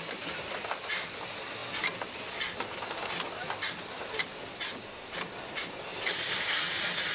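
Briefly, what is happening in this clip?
Steam locomotive's running gear working slowly, with a continuous hiss of steam escaping around the cylinders and scattered metallic clicks from the rods and valve gear.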